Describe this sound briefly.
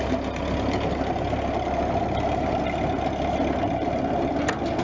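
Small tractor engine running with a Bush Hog 105 rotary cutter driven off its 540 PTO: a steady engine and cutter hum, running smoothly, with a few brief ticks.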